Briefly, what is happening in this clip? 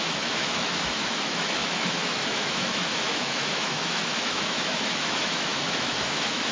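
Minoo Falls, a tall waterfall, pouring steadily into its plunge pool: a constant, even rushing hiss of falling water.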